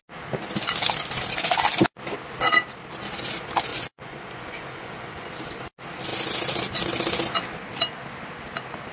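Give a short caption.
Wire whisk beating eggs in a ceramic bowl.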